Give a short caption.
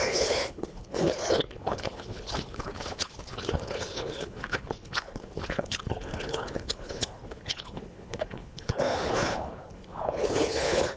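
Close-miked eating of saucy rice with peanuts and vermicelli: wet chewing with many quick mouth clicks and smacks, broken several times by short slurps from the spoon.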